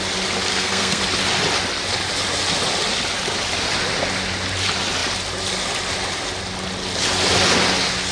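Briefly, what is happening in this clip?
Steady low drone of a boat engine over the wash of river water and wind on the microphone.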